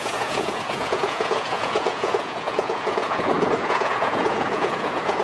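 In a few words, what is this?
passenger train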